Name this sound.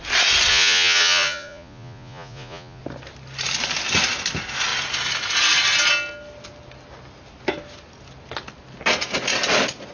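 pebbles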